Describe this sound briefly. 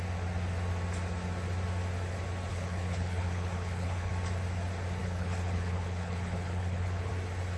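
An engine idling with a steady low drone and fainter hums above it, unchanging throughout.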